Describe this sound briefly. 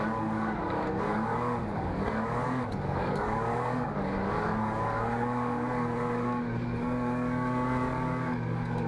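Folk-race car's engine heard from inside the cockpit, revving hard and climbing in pitch, dropping back at each gear change, again and again through the lap. Scattered short knocks from the gravel track and the bodywork come through over it.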